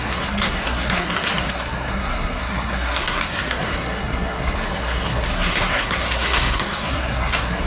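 Small clear plastic parts bag crinkling in the hands in irregular bursts of crackle, over a steady background hum with a faint high whine.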